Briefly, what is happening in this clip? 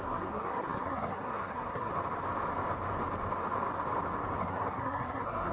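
A motor vehicle running with a steady low rumble.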